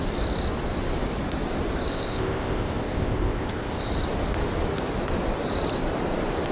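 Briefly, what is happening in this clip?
Wood fire crackling, with scattered sharp pops, over crickets chirping in short repeated high pulses and a steady low rush of wind.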